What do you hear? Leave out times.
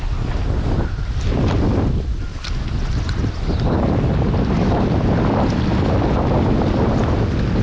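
Wind buffeting a camera microphone, a steady loud low rumble with scattered faint clicks and knocks.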